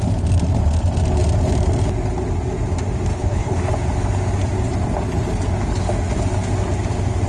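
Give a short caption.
Vehicle running along a gravel road, heard from inside the cab as a steady low engine and tyre rumble.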